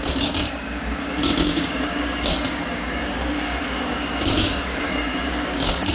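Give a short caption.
Kenwood electric hand mixer running steadily as its beaters shred cooked chicken in a stainless steel bowl, with frequent irregular bursts of rattling and scraping as the beaters strike the bowl.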